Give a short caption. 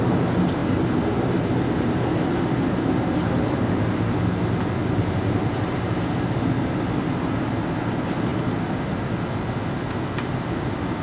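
Steady low rumble of outdoor city background noise, with no distinct events.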